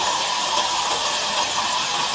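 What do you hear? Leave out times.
Large sawmill band saw running steadily, its blade cutting through timber: an even hiss with a steady whine.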